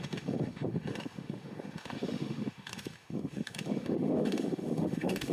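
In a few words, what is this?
wind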